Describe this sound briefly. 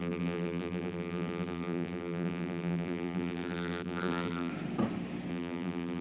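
Automatic car wash heard from inside the car: a steady rush of water spray and spinning cloth brushes against the body and windows.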